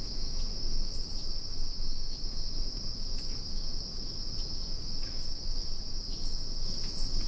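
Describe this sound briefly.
Insect chorus: a steady high-pitched trill.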